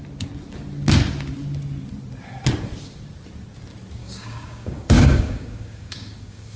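Three heavy thuds on the dojo mat, the first about half a second in, the last and loudest near five seconds in, as bodies or feet strike the mat during aikido practice, over a low steady hum.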